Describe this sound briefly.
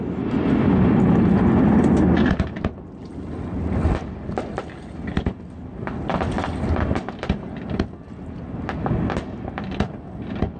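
Aerial fireworks going off.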